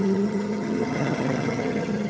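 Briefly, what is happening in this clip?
Novitec-tuned Ferrari 812 Superfast's naturally aspirated V12 pulling away at low speed. Repeated throttle blips make the pitch rise and fall.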